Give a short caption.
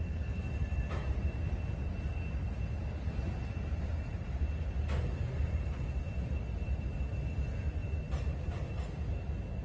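Freight train of covered hopper cars rolling steadily over a steel overpass, a constant low rumble.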